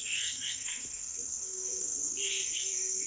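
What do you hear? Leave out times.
Insects shrilling in the undergrowth.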